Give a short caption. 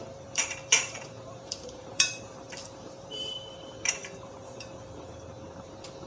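Metal spoon clinking against a glass bowl and a non-stick pan as bay leaves and cinnamon are dropped into hot oil.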